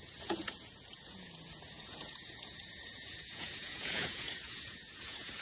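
Steady high-pitched hiss of woodland ambience, with a few faint short rustles about half a second in and again around four seconds.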